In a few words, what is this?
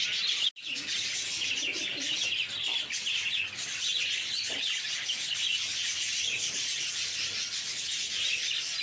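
budgerigar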